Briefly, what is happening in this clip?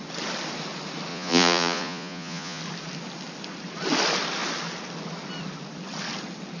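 Small waves washing in over a shingle beach.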